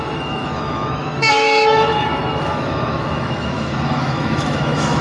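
A WDP-4D diesel locomotive sounds one short blast of its multi-tone air horn about one and a half seconds in, over the steady low rumble of the approaching train, which grows slightly louder near the end.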